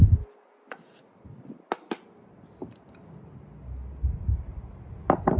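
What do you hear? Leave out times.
Handling sounds of cake batter being made in a ceramic mixing bowl.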